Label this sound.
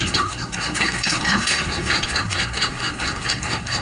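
ratchet wrench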